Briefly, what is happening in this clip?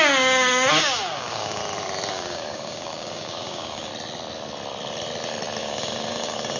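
Husqvarna 390 XP two-stroke chainsaw bucking logs: three cuts at high revs, the engine pitch dipping and wavering as the chain works through the wood, with quieter gaps between them.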